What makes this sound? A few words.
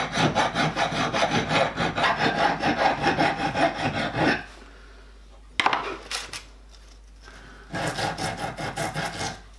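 file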